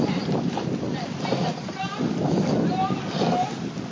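Several indistinct voices shouting over one another, over steady wind noise on the microphone.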